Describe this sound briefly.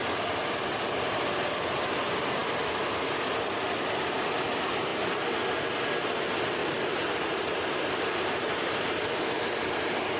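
Car wash tunnel dryer blowers running, a loud, steady rush of air.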